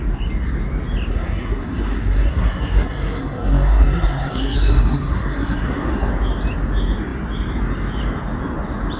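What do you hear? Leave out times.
Small birds chirping and singing on and off over a low, steady background rumble.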